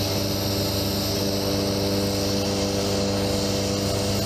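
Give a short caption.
Truck diesel engine running steadily to drive the hydraulic pump of a Palfinger PK32080 articulating crane while the boom is operated, a constant hum with a hiss above it.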